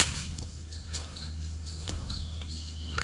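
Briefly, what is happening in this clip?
Footsteps on a forest floor of dry leaves, twigs and loose stone, a few scattered steps over a faint steady low hum.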